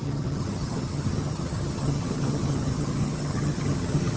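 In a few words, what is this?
truck engine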